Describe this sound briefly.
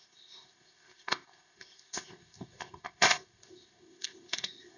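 A handful of sharp, scattered clicks and knocks.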